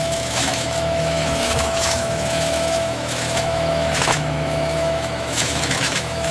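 A Hart cordless stick vacuum runs with a steady motor hum and a thin high whine. Over this come repeated sudden surges of crunching and rattling, about once a second, as debris is sucked up off the rug.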